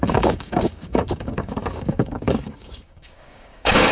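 A plywood/OSB sheathing panel being shifted and scraped into place against wall framing, rubbing and knocking irregularly. Near the end there is a sudden loud, harsh burst of noise.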